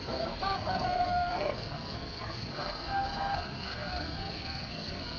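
Roosters crowing, two long crows one after the other, over a steady high-pitched background drone.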